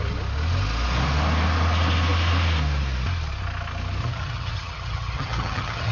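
Mahindra Thar's engine running under load as the 4×4 crawls over rocks, its revs rising about a second in and again near three seconds.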